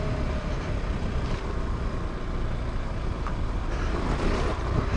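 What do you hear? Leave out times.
KTM 390 Adventure's single-cylinder engine running as the motorcycle is ridden along a rough dirt track, its pitch rising and falling a few times with the throttle.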